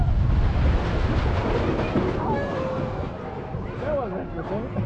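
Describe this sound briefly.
Steel Eel Morgan hypercoaster train rolling along the track with wind buffeting the microphone and a low rumble, and a few short rider calls.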